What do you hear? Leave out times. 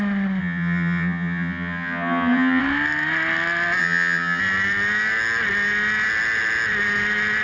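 Racing superbike's engine at close range from a camera mounted on the bike, its revs rising and falling as the rider accelerates out of corners and slows into them.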